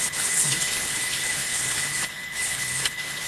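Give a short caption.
Wet-and-dry abrasive paper scrubbing back and forth over a steel Sandvik 275 handsaw plate wet with mineral spirits, taking off rust and grime: an uneven hissing rasp that swells and drops with the strokes, with scattered light clicks.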